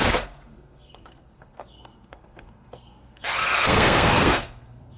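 Cordless half-inch impact driver running lug nuts back on, in two bursts. Each burst is a rising motor whine that turns into a rapid hammering. The first ends just after the start; the second starts about three and a half seconds in and lasts about a second.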